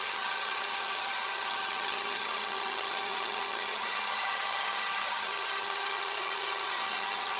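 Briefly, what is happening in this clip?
Homemade CNC router cutting a groove pattern into a wooden board: the spindle motor runs loud and steady with a high-pitched whine.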